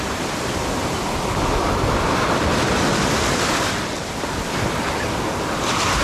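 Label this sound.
surf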